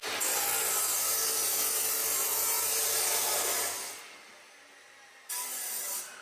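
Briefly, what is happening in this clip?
A power tool working on stainless steel exhaust pipe.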